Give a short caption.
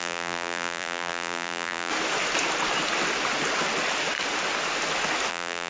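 Steady rush of creek water running over a shallow riffle, mixed with falling rain, with a few sharp ticks scattered through it.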